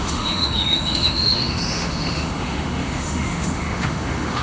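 A small songbird chirps, with a quick twittering run of high notes about half a second in and more chirps near the end, over a steady low background rumble.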